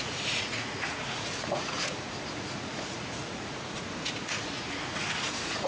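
Pages of a large photo book being turned by hand: faint paper swishes and rustles in short strokes, with light touches of fingers sliding on the paper.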